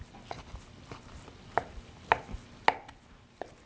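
Knife chopping cooked rotisserie chicken meat on a wooden cutting board: the blade knocks on the board about every half second, about seven strikes, stopping a little before the end.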